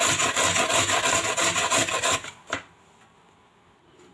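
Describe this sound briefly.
Carrot rubbed fast back and forth over a flat stainless-steel hand grater: a dense run of scraping strokes, broken by a few short pauses.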